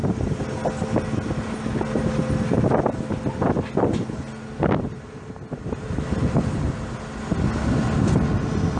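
John Deere 8820 Turbo combine's six-cylinder diesel engine running steadily, with a brief dip in loudness about four and a half seconds in.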